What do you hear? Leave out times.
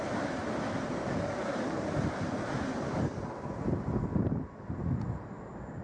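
A Great Northern Class 387 electric multiple unit runs through close by at speed.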